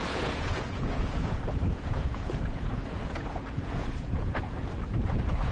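Wind buffeting the microphone over the steady wash of water along the hull of a small wooden sailing dinghy under sail.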